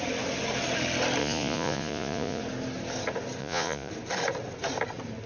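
Hand-held chisel cutting a spinning wooden spindle on a bow lathe: a steady scraping hiss of shavings coming off at first, then rhythmic scrapes about twice a second as the bow drives the work back and forth.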